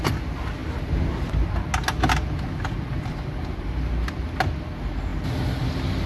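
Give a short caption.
A few sharp clicks and taps, over a low steady rumble.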